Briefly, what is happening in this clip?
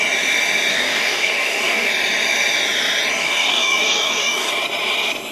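Handheld gas torch burning steadily, its flame aimed into a crucible to melt sterling silver.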